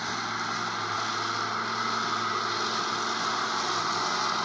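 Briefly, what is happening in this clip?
Case IH 7210 Magnum tractor's six-cylinder diesel working steadily under load while it pulls a large square baler through straw, growing louder as it approaches.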